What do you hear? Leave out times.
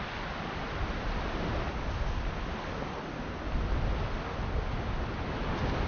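Small surf breaking and washing up a sandy beach in a steady hiss, with wind buffeting the microphone in uneven low gusts.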